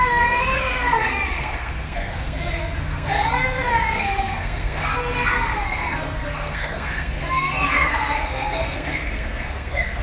Taipei Songshan Airport, Taiwan(TSA) - Airport
Taipei City, Taiwan, 9 November 2012, 12:42